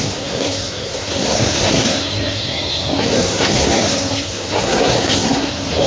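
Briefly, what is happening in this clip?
Henry Xtra cylinder vacuum cleaner running with a steady motor hum while its floor head is pushed back and forth over a shag rug, picking up confetti and fluff.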